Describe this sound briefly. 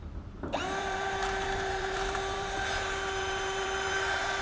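Handheld power drill running at a steady speed, held against the bus's sheet-metal side.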